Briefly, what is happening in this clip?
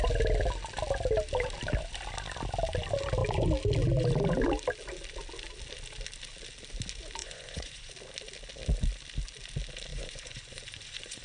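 Underwater sound of a freedive recorded by a camera in its waterproof housing.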